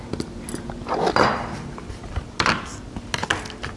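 Scattered light knocks and clicks of a clear acrylic quilting ruler and a rotary cutter being handled and set down on fabric over a cutting mat, as the fabric is lined up for trimming; the loudest knock comes about one and a half seconds in.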